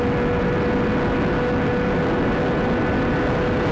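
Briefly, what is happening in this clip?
Inline-four supersport motorcycle engine held at high, steady revs at highway speed.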